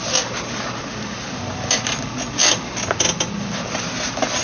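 Pliers working a leather lace out of the lace holes of a baseball glove: about half a dozen short, sharp clicks and scrapes, a cluster of them a little past the middle.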